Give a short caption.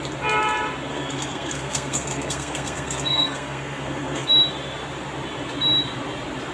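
Induction cooktop humming steadily under a steel pan of simmering water.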